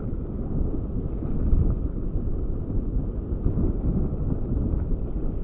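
Wind buffeting the microphone of a helmet-mounted camera during a fast mountain-bike descent on a dirt trail: a loud, steady low rumble with small knocks and rattles from the bouncing ride.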